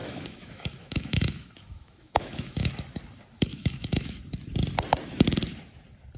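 Fireworks fired from the ground in quick succession: sharp bangs and pops, with crackling between them as the shells burst into sparks. There is a short lull near the end.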